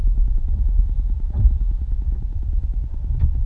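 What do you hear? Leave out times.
Low rumble of a car driving on a highway, heard from inside the cabin.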